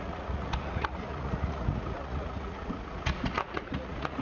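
Fireworks going off: sharp pops and crackles, a few early and a quick cluster about three seconds in, over a steady low rumble.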